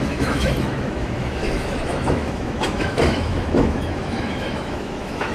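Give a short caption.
Freight train cars rolling past on a curve: a steady rumble with wheels clicking over the rail joints and faint high wheel squeals.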